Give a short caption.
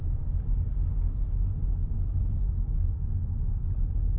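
Steady low rumble of a car driving slowly, engine and tyre noise heard from inside the car.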